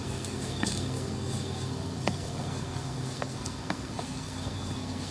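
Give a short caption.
Whitetail deer walking through dry leaf litter: faint, scattered crunches and rustles of hooves in the leaves.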